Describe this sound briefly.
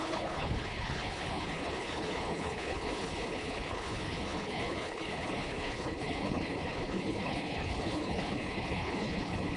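An Indian Railways electric locomotive's horn sounds as it passes, dropping in pitch.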